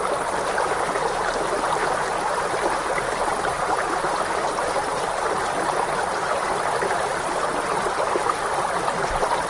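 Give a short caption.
Shallow river rushing steadily over rocks, with a steady high-pitched trill of crickets behind it.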